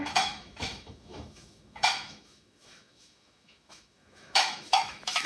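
A few faint knocks, then a cluster of clattering knocks near the end as a clear rectangular container holding two dessert cups is set down on a granite countertop, the cups rattling against the container.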